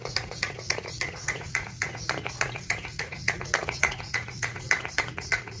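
Makeup setting spray being pumped in rapid spritzes, several short hissing bursts a second, stopping shortly before the end.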